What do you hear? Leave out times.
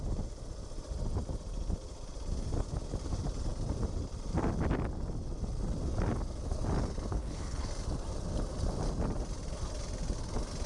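Motorcycle engine running while riding, under heavy wind buffeting on the microphone.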